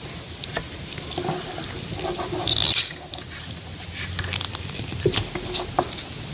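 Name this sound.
pocket knife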